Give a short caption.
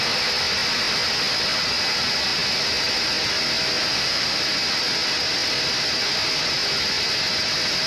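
Vertical band saw at a sawmill running and cutting through a mahogany log: a loud, steady mechanical noise with a high whine over a hiss.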